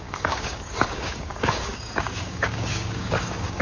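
Footsteps of a hiker walking on a rocky dirt trail, roughly two steps a second.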